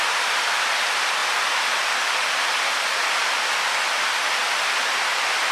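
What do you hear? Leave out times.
Waterfall rushing, a steady, even hiss of falling water that does not change.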